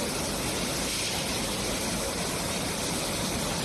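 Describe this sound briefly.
Steady, even noise of a tomato paste can filling line running: a pneumatic piston filler and conveyor. A few brief sharper sounds come through.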